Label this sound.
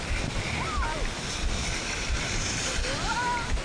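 skis on snow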